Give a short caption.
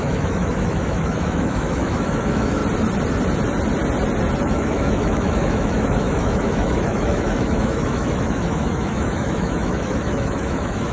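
Grain destoner running, with grain pouring steadily from its outlets: a loud, even machine noise that holds steady throughout.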